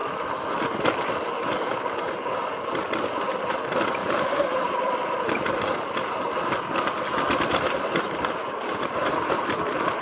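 Sur-Ron Light Bee X electric dirt bike under way on a dirt trail: the electric motor's whine, wavering slightly in pitch with speed, over tyre and trail noise, with many small clicks and ticks from the rough ground.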